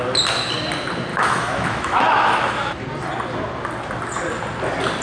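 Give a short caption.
Celluloid table tennis balls repeatedly clicking off paddles and the tabletop during fast rallies, many short sharp knocks with brief high pings, amid the echo of a large hall.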